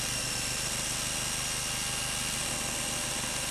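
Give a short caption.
Corded electric jigsaw cutting lengthwise through a thick wooden board, its motor whining steadily under the blade's rapid chatter. The pitch dips and picks up again a few times as the load on the blade changes.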